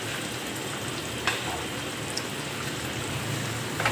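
Whole tandoori-marinated chicken sizzling steadily in oil and its own juices in a frying pan. There are two faint taps, one about one and a half seconds in and one near the end as a spoon goes into the pan.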